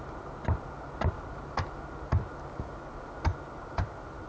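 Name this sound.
axe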